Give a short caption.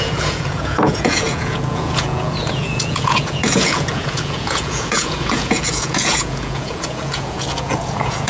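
Utensil clinking and scraping against a dish of fried rice during eating.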